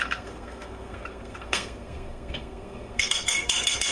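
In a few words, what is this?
ceramic dishes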